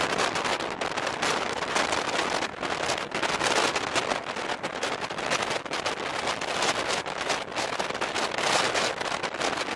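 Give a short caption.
Running noise of a passenger train heard from inside the carriage: a steady rush of wheels on rails with a dense, irregular crackle of knocks and rattles.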